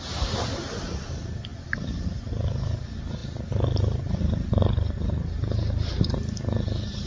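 Domestic cat purring while being stroked: a faint, low rumble that swells and eases with each breath.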